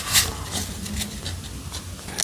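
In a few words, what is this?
foil wrapper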